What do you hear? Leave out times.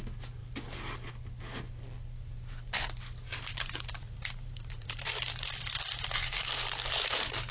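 Hands tearing open and crinkling the foil wrapper of a trading card pack: scattered small crinkles and clicks.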